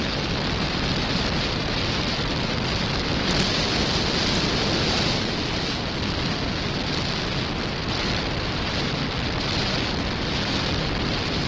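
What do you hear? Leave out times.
Steady, loud rushing wind over the onboard camera of a radio-controlled Cessna Corvalis model plane in flight, mixed with the noise of its spinning propeller.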